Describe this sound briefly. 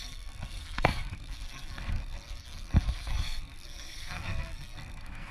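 Nasci 1000 spinning reel being cranked to retrieve line.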